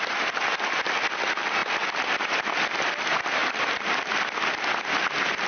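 Large stadium crowd applauding, a steady dense clapping of many hands.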